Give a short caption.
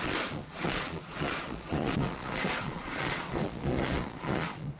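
Air hissing steadily out of the open valve of an inflatable vinyl rocking horse as it deflates under a rider; the hiss starts suddenly. Irregular squeaks and rubs of the vinyl come over it as the rider shifts.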